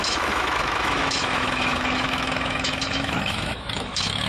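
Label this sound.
tractor engine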